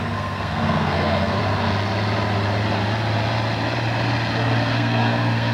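John Deere farm tractor's diesel engine running hard under heavy pulling load, a steady deep drone. It eases slightly about half a second in, then holds even.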